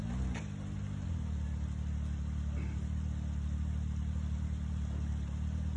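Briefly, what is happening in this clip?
Side-by-side UTV engine running under load as it crawls over rock ledges.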